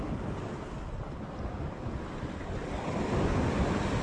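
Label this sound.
waves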